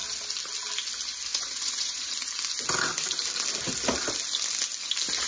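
Onion and garlic sizzling in hot olive oil in a nonstick frying pan, a steady hiss. A few short scrapes and taps come about two and a half to three and a half seconds in as the minced garlic is tipped in.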